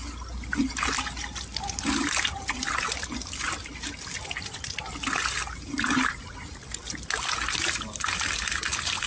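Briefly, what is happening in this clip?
Water trickling and splashing from a garden fountain's terracotta pot spout, in irregular surges as a dog bites and laps at the stream.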